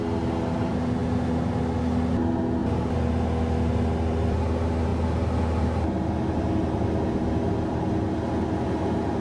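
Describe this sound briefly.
Cessna 172 Skyhawk's piston engine and propeller droning steadily in flight, heard inside the cabin along with airflow noise. The pitch of the drone shifts slightly a few times.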